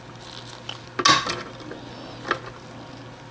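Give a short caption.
Snips cutting off the excess leg of a steel cotter pin.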